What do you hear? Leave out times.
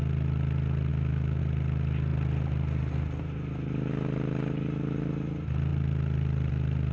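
Royal Enfield Interceptor 650's parallel-twin engine running through a Powerage aftermarket exhaust while riding, at a steady pitch.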